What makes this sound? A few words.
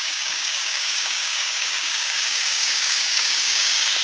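frying chicken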